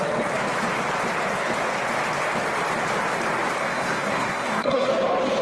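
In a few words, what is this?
crowd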